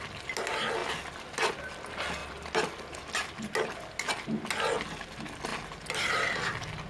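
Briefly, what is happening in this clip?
Spatula stirring thick, bubbling broken-wheat kesari in a kadai, with irregular scrapes and knocks of the spatula against the pan and a soft sizzle from the cooking mixture.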